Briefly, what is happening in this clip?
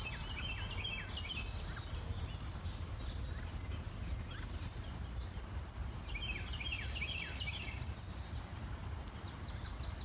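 Steady, high-pitched insect chorus that does not let up.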